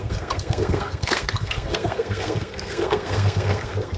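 Sea water splashing and trickling around sea kayaks as paddle blades dip and lift, in uneven splashes with a louder one about a second in.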